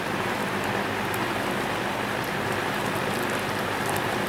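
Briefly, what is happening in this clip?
Milky noodles simmering at a light boil in an enamel pot over a wood-fired tin-can rocket stove: a steady hiss with faint scattered crackling pops.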